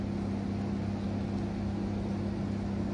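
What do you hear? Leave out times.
Steady low machine hum, even throughout.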